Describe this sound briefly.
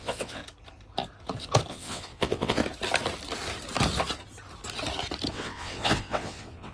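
Cardboard toy packaging being cut and pulled apart: irregular clicks, scrapes and rustles of cardboard and plastic, with scissors snipping.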